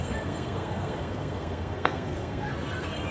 man selling bells, Istanbul
street salesman selling bells on a pedestrian street